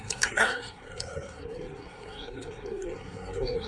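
Pigeon cooing: a run of soft, low, rising-and-falling coos about two to three a second, over the steady rush of fast river water.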